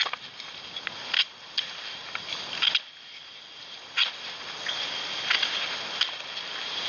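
Folding knife carving a wooden stick: about eight sharp cuts at uneven intervals, each stroke of the blade through the wood ending in a crisp snick.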